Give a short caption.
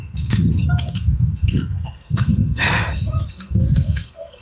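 Wind buffeting the phone's microphone in gusts during a snowstorm: a low rumble that cuts out briefly several times, with scattered faint clicks.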